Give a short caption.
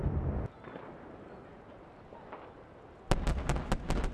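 Dynamite blasts on a rocky hillside.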